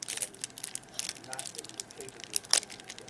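Plastic wrapper of a baseball card pack crinkling and tearing as it is ripped open by hand, a quick run of crackles throughout.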